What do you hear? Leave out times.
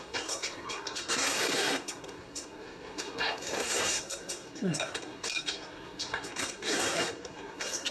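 Eating noodle soup close to the microphone: chopsticks click and scrape against a ceramic bowl many times, with slurping of noodles and broth and chewing in between.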